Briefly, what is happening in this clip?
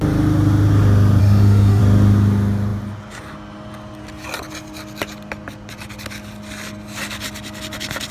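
Slime being squeezed and poked by hand in a plastic tray.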